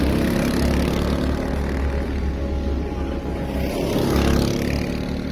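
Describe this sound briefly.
Kart engines running as karts pass along the track.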